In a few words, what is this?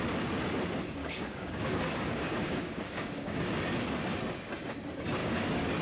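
freight train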